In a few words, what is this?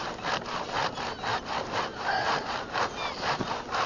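handsaw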